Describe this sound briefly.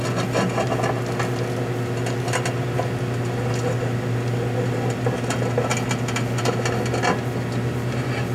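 Microwave oven running with a steady hum while golf balls heat inside.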